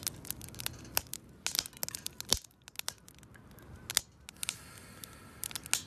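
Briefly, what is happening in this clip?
Wood campfire crackling.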